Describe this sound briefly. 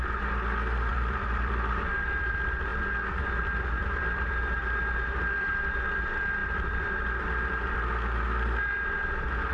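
Kubota BX compact tractor's small three-cylinder diesel engine running steadily while it drives its front-mounted snowblower through snow, with a steady high whine over the engine note.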